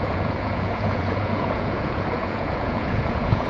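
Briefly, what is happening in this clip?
Creek water running steadily over a small rocky cascade into a pool.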